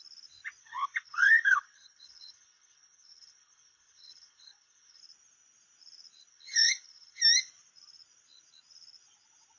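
Songbird known in Hmong as 'noog sab hwj' calling: a quick phrase of slurred whistled notes about half a second in, then two short down-up notes about six and a half seconds in. A steady pulsing chorus of insects runs underneath.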